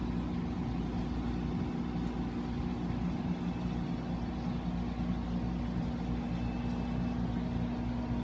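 Saltwater reef aquarium equipment running with a steady, unchanging low hum.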